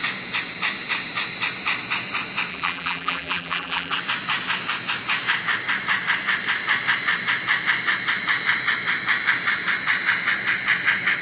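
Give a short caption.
Simulated steam exhaust from a Soundtraxx Tsunami sound decoder in a model 2-6-6-0 articulated steam locomotive: a steady run of quick, even chuffs with hiss as the engine pulls its train.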